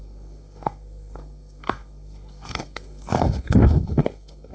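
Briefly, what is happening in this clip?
Close-miked biting and chewing of chunks of white chalk coated in cocoa sauce: a steady run of sharp, dry crunches and snaps.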